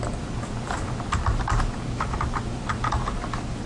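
Typing on a computer keyboard: a quick, irregular run of a dozen or so keystrokes as a short entry is typed in.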